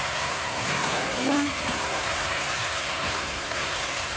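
A pan of potato and cauliflower curry simmering and sizzling, a steady hiss. About one and a half seconds in there is a short rising squeak.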